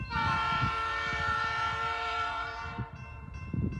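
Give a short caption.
EMD SD40-2 diesel locomotive's multi-chime horn sounding the grade-crossing signal: two long blasts, a short one and a final long one, over the steady ringing of the crossing bell.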